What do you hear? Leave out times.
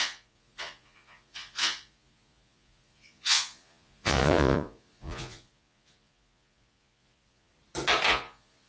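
Removed chainsaw parts, the plastic starter cover and air guide plate, being picked up and set down on a wooden tabletop: about a dozen separate knocks and clatters with silence between them.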